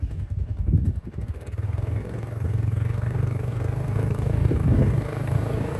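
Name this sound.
UTV engine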